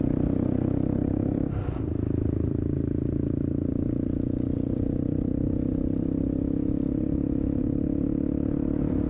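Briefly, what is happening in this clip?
Motorcycle engine running steadily while riding on the road, with road and wind noise.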